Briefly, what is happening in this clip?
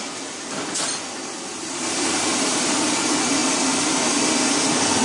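Swimming-pool hose extrusion line running.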